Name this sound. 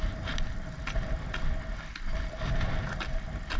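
footsteps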